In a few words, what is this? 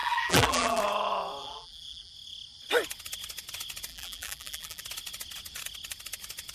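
animal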